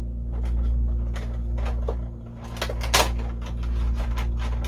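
Cardboard Funko Pop window box being handled as the figure is pulled out: scattered small clicks and taps, with one sharper snap about three seconds in.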